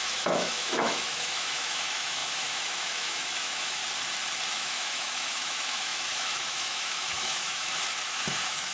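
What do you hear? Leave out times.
Ground beef and diced vegetables sizzling steadily in a frying pan.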